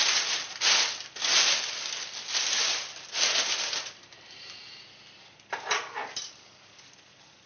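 A turkey-size plastic oven cooking bag with flour inside being shaken to coat it, a run of loud crinkling rustles for about four seconds. Two sharp knocks follow about five and a half seconds in.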